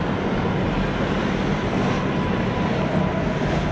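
Steady rumble and hiss of distant engine noise, even in level throughout, with a faint steady hum.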